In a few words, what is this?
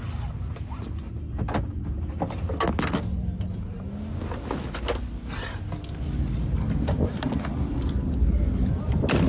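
vehicle engine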